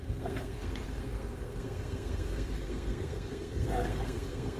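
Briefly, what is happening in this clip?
Chickpeas and potato frying with a steady sizzle in a shallow pan, stirred with a metal ladle that scrapes and clinks against the pan.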